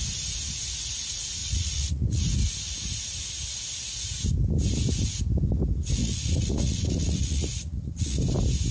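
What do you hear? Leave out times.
Air hissing out of a car tire's valve stem as a thin rod holds the valve core down, deflating the tire. The steady hiss cuts out briefly about a dozen times when the rod is eased off, with a low rumble underneath.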